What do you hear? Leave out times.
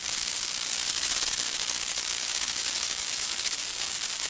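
Loud hiss and crackling static from an analog FPV video link's audio.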